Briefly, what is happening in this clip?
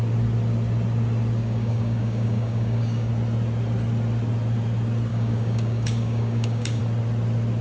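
Kitchen range hood fan running with a steady low hum and an even rush of air.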